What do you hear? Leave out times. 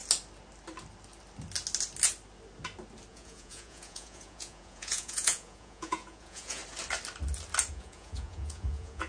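Dry lower leaves of a pineapple crown being stripped off the base one at a time: irregular crisp snaps and crackles of leaf tearing away.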